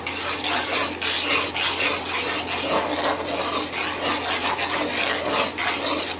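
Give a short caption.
Slotted steel spoon stirring thick tomato sauce and scraping against a metal wok.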